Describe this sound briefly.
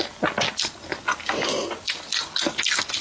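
A person slurping thick noodles from a bowl of broth in several bouts of quick, noisy sucks, with wet chewing between.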